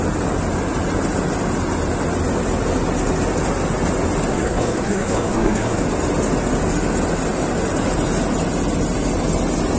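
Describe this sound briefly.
Kartar 4000 combine harvester running steadily while it cuts and threshes paddy: an even, unbroken engine and machinery noise.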